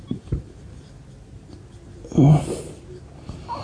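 Marker pen writing on a whiteboard in faint, short strokes, with two light taps in the first second. About halfway through comes a brief, louder breathy vocal sound from the writer.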